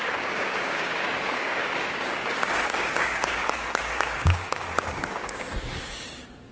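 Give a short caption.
Audience applauding.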